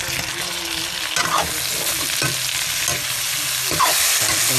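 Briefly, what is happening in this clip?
Chicken, onions and tomatoes frying in hot oil in an iron wok.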